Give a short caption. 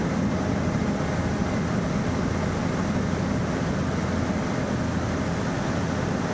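Twin Otter's two PT6A turboprop engines and propellers running steadily on the landing approach, a steady hum with rushing air.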